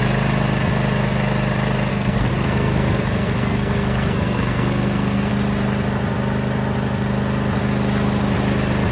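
John Deere D170 lawn tractor's V-twin engine running at a steady speed just after being started, settling in the first moment, while the tractor is test-driven on its newly replaced drive belt.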